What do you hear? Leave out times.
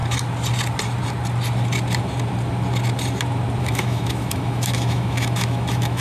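Scissors snipping short cuts into the edge of a strip of construction paper to make a fringe: many small, irregular snips one after another. A steady low hum runs underneath.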